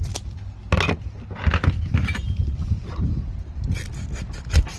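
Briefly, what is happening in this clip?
Cleaver-style knife sawing and chopping through a fish on a wooden cutting board: a rough scraping cut broken by sharp knocks of the blade hitting the board.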